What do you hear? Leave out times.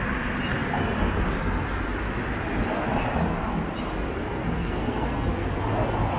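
City street traffic: a steady rumble and hiss of passing cars and scooters, swelling as vehicles go by.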